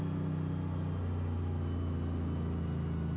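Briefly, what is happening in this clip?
Kenworth C509 truck's diesel engine running hard under a heavy load.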